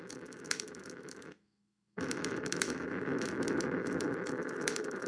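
Crackling noise and hiss from a low-quality night-time laptop recording, with scattered sharp clicks. About one and a half seconds in it cuts out to near silence for half a second, then returns a little louder.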